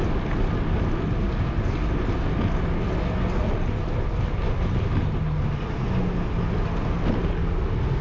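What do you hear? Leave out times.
Steady wind and road noise from a camera riding on a bicycle along a city street.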